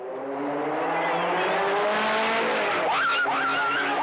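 A vintage race car's engine speeding toward and past, the sound swelling over the first second and then holding steady, with a higher wavering sound from about three seconds in.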